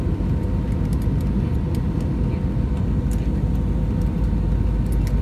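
Steady cabin roar of an Airbus A320-216's CFM56 turbofan engines and the rushing air, heard from a window seat over the wing during the landing approach with the flaps extended.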